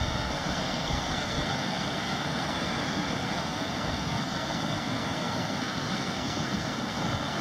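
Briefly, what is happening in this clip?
Steady rushing outdoor background noise, even throughout, with no distinct bird calls or splashes standing out.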